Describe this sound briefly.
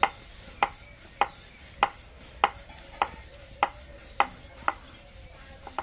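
A wooden rolling pin rolling out a stuffed paratha on a round rolling board.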